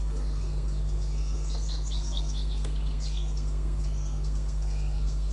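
Small birds singing: short arched whistled notes repeated about once a second, with a burst of rapid high chirping about one and a half seconds in, over a steady low electrical hum. A single sharp click comes about two and a half seconds in.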